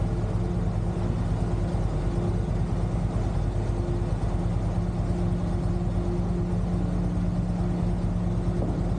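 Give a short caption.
An engine running steadily with a constant drone and hum.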